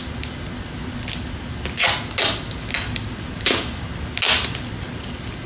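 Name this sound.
duct tape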